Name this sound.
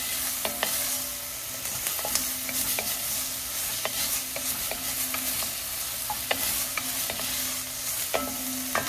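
frying onions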